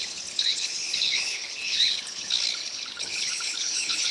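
Steady high-pitched chorus of insects chirring, with a faint, rapid, even pulsing joining in about halfway.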